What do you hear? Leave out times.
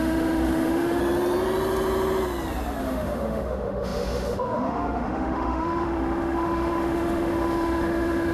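Simulated diesel truck engine sound played through the Tamiya King Hauler RC truck's ESP32 sound controller, rising and falling in pitch as the throttle is opened and eased off, several times over.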